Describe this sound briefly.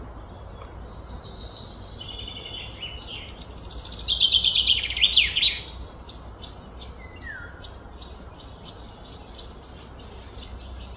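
Outdoor ambience of birds chirping and calling.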